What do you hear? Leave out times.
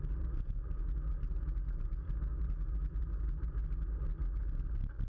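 Steady wind rumble and road noise on the microphone of a camera riding along on a moving bicycle.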